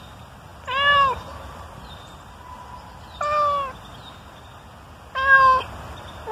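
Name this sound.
cat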